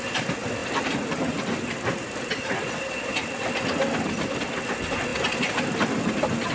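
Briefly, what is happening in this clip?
Industrial guillotine paper cutter running steadily, with irregular clacks as its blade cuts through stacks of paper sheets and the cut blocks are shoved along the metal table.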